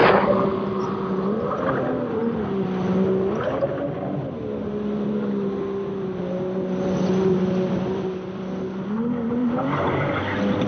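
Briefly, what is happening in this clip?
Small outboard motor on an inflatable boat running under load through river rapids, its pitch rising and falling repeatedly with the throttle, over rushing whitewater.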